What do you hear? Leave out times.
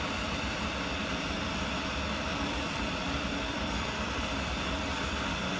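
Gas soldering torch flame hissing steadily as it heats a copper piece for soldering.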